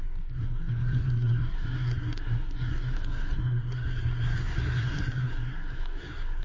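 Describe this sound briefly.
Ford F-150 pickup driving on a snow-covered road, heard from a camera mounted on its hood: a steady low rumble of engine and tyre noise, with the engine hum shifting in pitch several times as the truck's speed changes.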